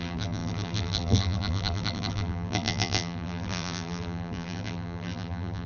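Light clicks and taps of a paintbrush handled against hard painting gear, with a quick run of three or four sharp clicks about three seconds in and a brief swish just after, over a faint low hum.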